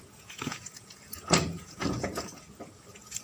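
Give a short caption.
Rabbits feeding at a plastic crate of greens.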